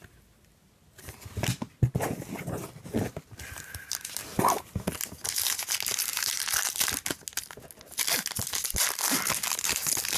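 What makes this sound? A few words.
foil wrapper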